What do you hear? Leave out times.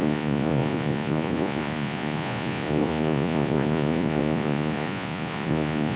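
Passenger train running at speed, heard from an open coach door: a steady, loud noise of the wheels on the track, with wind blowing over the microphone.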